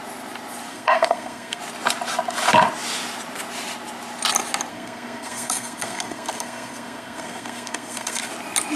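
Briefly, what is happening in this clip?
Small metal clicks and knocks as a brass lock cylinder is handled and set into a holding block.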